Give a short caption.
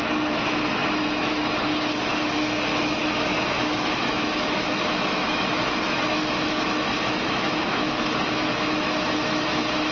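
Bus engine and road noise heard from inside the driver's cab while driving along: a loud, even drone with a steady hum running through it.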